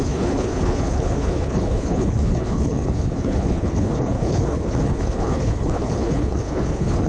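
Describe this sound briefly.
Running noise of an Indian Railways passenger coach heard from its open doorway: a steady heavy rumble of steel wheels on rail with clatter over the track. A few brief, faint high wheel squeals come and go.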